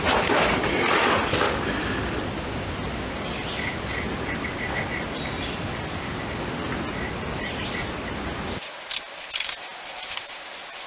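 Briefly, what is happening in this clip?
Steady run of light hammer taps on a ball-ended punch, texturing an annealed copper sword guard on a steel block.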